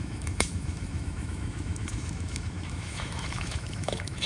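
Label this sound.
campfire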